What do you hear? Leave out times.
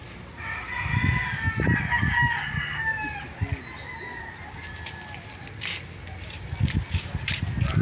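Roosters crowing.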